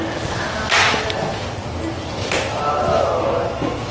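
Two sharp clicks, about a second in and again about two and a half seconds in, as small tablets are snapped in half by fingertip pressure on their ends against a hard countertop.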